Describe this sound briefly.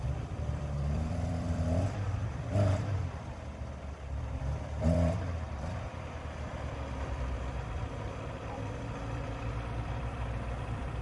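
Small 4x4 off-roader's engine revving as it climbs and crawls through a muddy trial section, the pitch rising and falling again and again.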